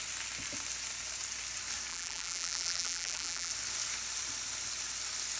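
Small pieces of yellowtail snapper fillet sizzling steadily in a hot cast iron skillet with butter, garlic and canola oil.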